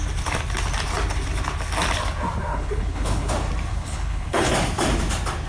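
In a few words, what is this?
power drill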